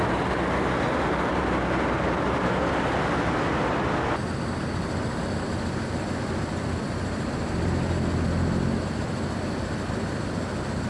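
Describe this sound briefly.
Outdoor town ambience: a steady wash of road traffic.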